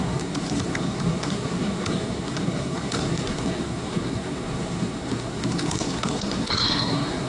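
Laptop keyboard typing: scattered key clicks over a steady low room noise, with a quicker run of keystrokes near the end.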